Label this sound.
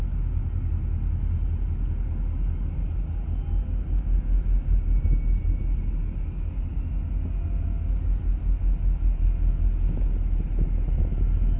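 wind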